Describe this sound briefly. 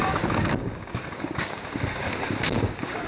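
Wind rumbling on the microphone, with irregular sharp knocks and brief snatches of faint distant voices.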